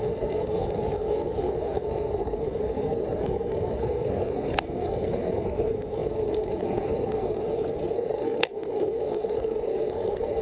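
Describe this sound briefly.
Steady rush of wind and road noise on a bike-mounted camera's microphone as a road bike rolls along at speed, with a few brief sharp clicks.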